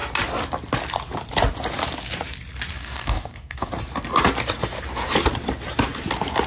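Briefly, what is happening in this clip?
Cardboard trading-card box being handled and torn open.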